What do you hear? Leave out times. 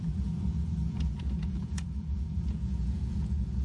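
Cammed LS1 5.7-litre V8 with a Texas Speed 228R camshaft idling with a steady low rumble.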